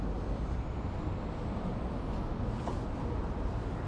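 Steady rumble of road traffic at an airport terminal curb, heaviest in the low end, with a faint rising whine about halfway through.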